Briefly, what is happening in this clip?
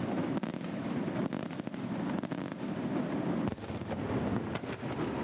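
Daytime aerial firework salutes bursting in a rapid, continuous barrage.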